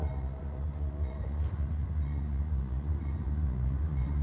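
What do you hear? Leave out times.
CSX freight train's diesel locomotives approaching and passing close by, the low engine rumble growing louder as they near.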